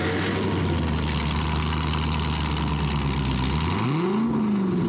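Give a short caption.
Rock bouncer buggy's engine being revved hard under load, its pitch repeatedly swinging up and down as the throttle is worked.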